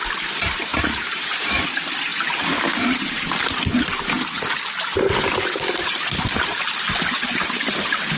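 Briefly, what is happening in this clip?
Small creek trickling steadily over rocks, with scattered knocks and clicks from a bucket and pipe being handled in the creek bed.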